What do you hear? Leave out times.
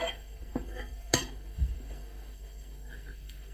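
Metal cutlery clinking and scraping against a bowl of kefir-soaked cereal.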